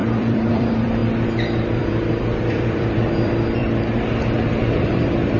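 Steady hum of an R46 subway car standing at the platform with its doors open, an even drone with a low hum and a steady mid-pitched tone from its onboard equipment.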